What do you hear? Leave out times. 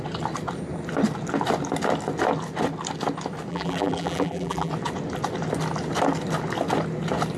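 Dog eating wet, sloppy food from a plastic bowl: rapid, irregular wet smacking, lapping and chewing, with its muzzle knocking and scraping against the bowl.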